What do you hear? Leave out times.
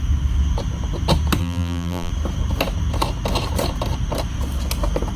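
Kitchen handling sounds over a steady low hum.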